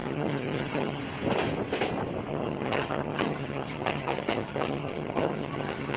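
Pakistan Railways express passenger coach running along the track, heard from an open window: a steady rumble of wheels on rail with irregular sharp clicks as the wheels pass over rail joints.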